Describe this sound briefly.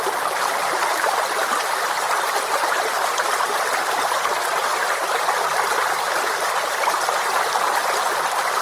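Steady rushing of flowing water: an even, unbroken noise that does not change.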